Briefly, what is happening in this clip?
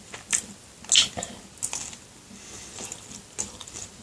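Close-miked chewing and biting of ham-and-pineapple pizza: short, sparse wet mouth clicks over near silence.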